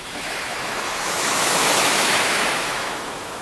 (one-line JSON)
{"title": "三芝區後厝里, New Taipei City, Taiwan - Small beach", "date": "2016-04-15 08:15:00", "description": "Sound of the waves, Small beach\nZoom H2n MS+H6 XY", "latitude": "25.26", "longitude": "121.47", "altitude": "7", "timezone": "Asia/Taipei"}